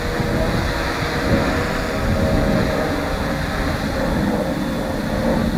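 Tarot 680 Pro hexacopter's six electric motors and propellers humming steadily in flight, with wind buffeting the microphone.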